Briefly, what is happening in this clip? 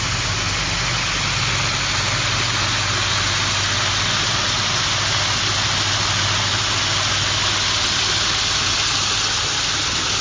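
Steady rushing hiss of falling water from a small waterfall and creek.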